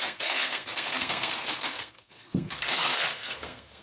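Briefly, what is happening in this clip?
Newspaper rustling and crinkling as wrapped items are unpacked, in stretches with short pauses, mixed with knocks of plastic and glass bottles being set down on a hard surface.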